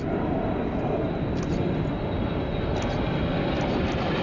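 Twin turbofan engines of an A-10 Thunderbolt II passing low overhead: a steady jet rush with a thin high whine, growing a little louder toward the end.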